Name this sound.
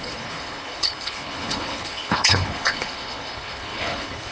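handled object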